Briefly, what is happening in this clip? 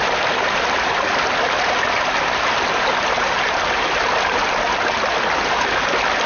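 Small waterfall pouring steadily into a stream, an even rush of falling water.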